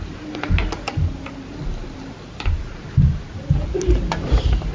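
Scattered small clicks and knocks of a metal wrench and fork parts being handled on a bicycle suspension fork, with a louder dull thump about three seconds in.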